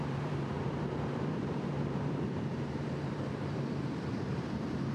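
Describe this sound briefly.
Triumph Speed Twin parallel-twin engine running at a steady cruise under heavy wind rush.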